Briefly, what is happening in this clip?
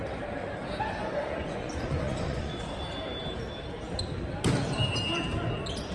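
Busy gymnasium din during an indoor volleyball match: many voices talking and calling, sneakers squeaking on the hardwood floor, and balls bouncing. A few sharp thuds stand out.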